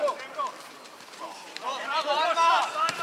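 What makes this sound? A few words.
voices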